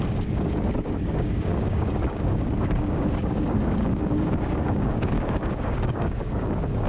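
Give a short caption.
Steady wind rush over the microphone and road noise from an electric scooter riding in city traffic, with the running engines of nearby cars. A faint low hum comes and goes beneath the noise.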